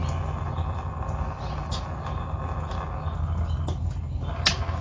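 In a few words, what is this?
machine hum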